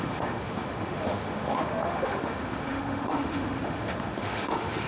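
Tennis ball struck by rackets in a rally: sharp pops about every second and a half, with fainter knocks of the ball between.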